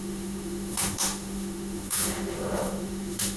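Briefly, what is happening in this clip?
Homemade borax-and-white-glue slime being stretched and squeezed by hand, letting out about seven sharp pops and snaps at irregular intervals. A steady low hum runs underneath.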